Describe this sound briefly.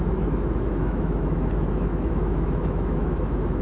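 Steady low rumble of an Airbus A321neo in cruise, its turbofan engines and the rush of air heard from a window seat inside the cabin.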